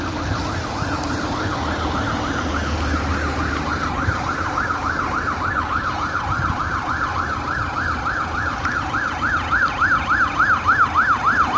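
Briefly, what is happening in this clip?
Fire engine siren sounding a fast rising-and-falling yelp that grows louder as the truck approaches.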